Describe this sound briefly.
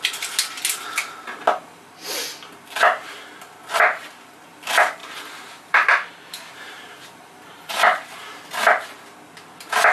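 Kitchen knife cutting a brown onion on a cutting board.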